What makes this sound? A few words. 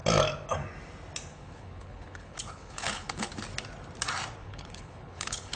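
burp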